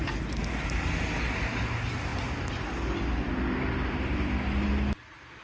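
A motor vehicle engine running, a low rumble whose pitch rises over a couple of seconds before the sound cuts off suddenly about four and a half seconds in.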